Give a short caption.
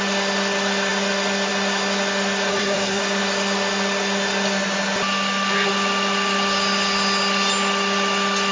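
Table saw running steadily and ripping a wooden strip.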